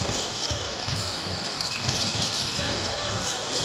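Basketball bouncing repeatedly on a court during a game, a run of short dull thumps at uneven spacing.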